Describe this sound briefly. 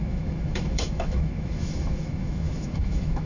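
Steady low hum inside the cabin of an Airbus A320 standing on the ground, with scattered sharp clicks and knocks in the cabin.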